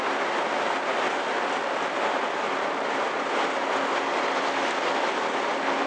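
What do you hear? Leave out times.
Car ferry Kuniga under way: a steady, unchanging rumble of ship noise with a low engine hum running through it.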